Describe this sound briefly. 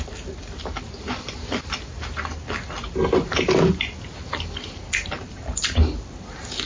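Person biting and chewing crispy KFC fried chicken: scattered crisp crunches and chewing sounds, with a few louder bites here and there.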